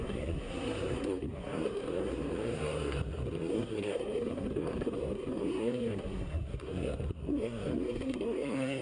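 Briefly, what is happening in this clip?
Two-stroke Honda dirt bike engine under hard riding, heard from a helmet-mounted camera. The pitch rises and falls over and over as the throttle is opened and shut through the gears.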